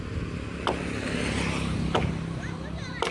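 Three sharp chops of a long-handled hewing tool biting into a wooden log, a little over a second apart. A motorcycle passes on the road at the same time, its engine swelling and fading through the middle.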